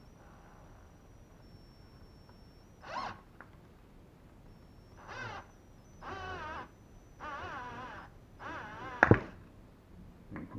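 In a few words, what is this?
cordless drill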